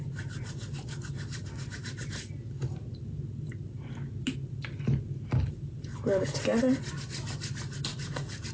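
Hands rubbing quickly together to spread slime activator over the palms, a fast run of rhythmic rubbing strokes. It stops for a few seconds while more activator is poured, with two sharp knocks about five seconds in, then the rubbing starts again near the end.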